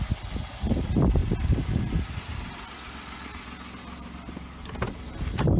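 Low rumbles and handling noise on the microphone, over a faint steady low hum, then one loud thump near the end as the car's door is opened.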